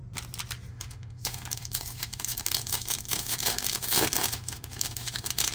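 Foil wrapper of a Topps Chrome baseball card pack torn open and crinkled by hand: a few light clicks at first, then dense crackling of the foil from about one and a half seconds in.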